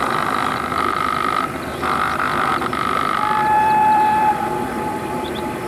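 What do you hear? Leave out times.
Frogs calling in a chorus, a buzzing trill that stops and starts in bouts.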